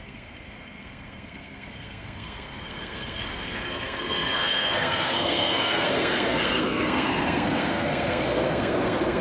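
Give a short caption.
Jet engines of an Airbus A320-214, CFM56-5B turbofans, at take-off thrust.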